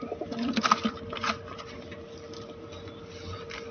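Domestic pigeon cooing low and briefly in the first second and a half, with a few light knocks. A faint steady hum runs underneath.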